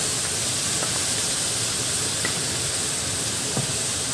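Beef brisket chunks frying in hot oil in a frying pan, a steady sizzling hiss as oyster sauce is poured in.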